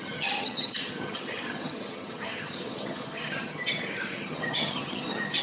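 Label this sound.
bird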